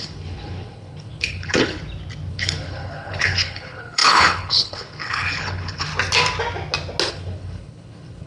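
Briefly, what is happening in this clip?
Eggs being cracked one by one into a plastic mixer bowl: scattered sharp taps, cracks and clinks of shell and a metal spoon.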